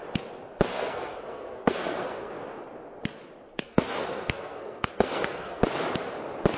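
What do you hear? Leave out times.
Pyro King Buck Fever 200-gram consumer firework cake firing its shots of flaming balls one after another.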